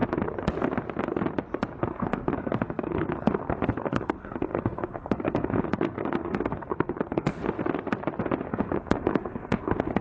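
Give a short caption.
Firework shells bursting in a dense, continuous barrage of bangs and crackles, from aerial bursts and rapid-fire low shots together.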